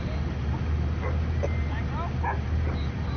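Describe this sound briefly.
Parade cars and trucks driving slowly past at low engine speed, a steady low engine rumble.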